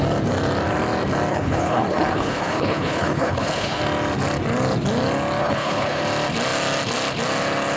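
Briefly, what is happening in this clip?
Mega mud buggy's engine revving hard, its pitch rising and falling over and over as the big tyres drive through deep mud.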